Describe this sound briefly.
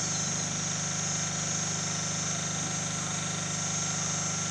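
A steady engine-like idling hum under a steady high hiss.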